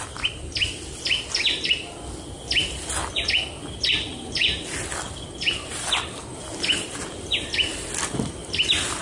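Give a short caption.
Wild birds calling in forest: many short, quick downward chirps repeating throughout, with scattered rustles and soft steps of someone walking through long grass.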